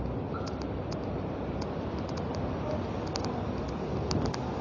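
Steady road-traffic noise with a low rumble, with scattered light clicks over it.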